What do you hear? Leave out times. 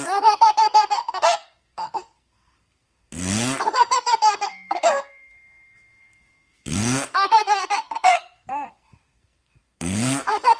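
A baby belly-laughing in four separate bouts, each a rapid string of ha-ha pulses, with short pauses between them.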